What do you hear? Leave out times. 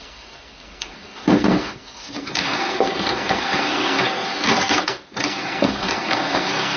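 A LEGO-built useless machine at work, over and over: a small motor whirs and gears rattle as the arm pushes out of the lid to flip the toggle switch back off, with sharp clicks from the switch and lid.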